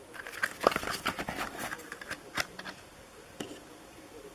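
Cardboard firework tubes handled up close: irregular rustling, scraping and light taps of card against fingers and other tubes, with a couple of sharper clicks.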